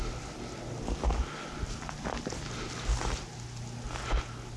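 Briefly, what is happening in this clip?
Footsteps walking over dry, stony ground, irregular soft thumps with occasional sharper clicks.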